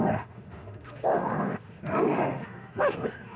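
Dogs barking and growling as German Shepherds wrestle a husky-shepherd mix pinned on its back, in five harsh bursts about a second apart. A short whining cry comes near the end.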